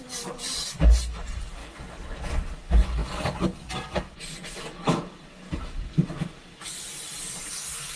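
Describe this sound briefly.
Aerosol spray paint can hissing as silver fill paint is sprayed onto a wall.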